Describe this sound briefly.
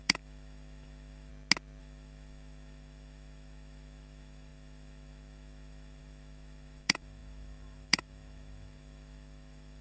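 Steady electrical mains hum with four sharp computer-mouse clicks.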